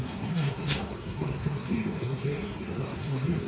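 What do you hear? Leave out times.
A cricket chirping steadily in a rapid, even run of high pulses.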